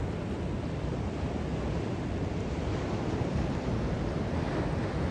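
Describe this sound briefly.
Ocean surf breaking and washing up a sandy beach, a steady rushing noise with no let-up.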